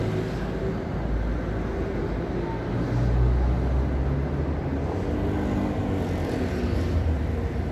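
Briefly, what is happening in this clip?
Road traffic on a town street.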